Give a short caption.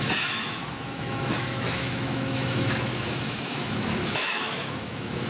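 Factory machinery running: a low steady hum under a constant mechanical din, with a few sharp metallic knocks.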